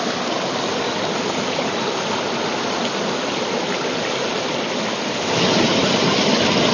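Steady rush of a mountain stream's flowing water, a little louder from about five and a half seconds in.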